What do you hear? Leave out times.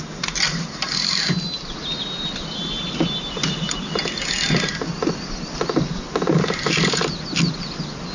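Scattered small clicks and knocks of a spinning rod and reel being handled while a hooked fish is played, with faint whistled bird notes coming and going in the background.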